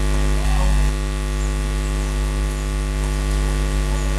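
Steady electrical mains hum with a buzzing edge, with a short low bump just under a second in.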